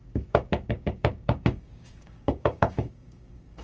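A thick plastic magnetic card holder (a 180-point one-touch) rapped on a tabletop to settle the card straight inside it: a quick run of about eight sharp knocks, a short pause, then four more.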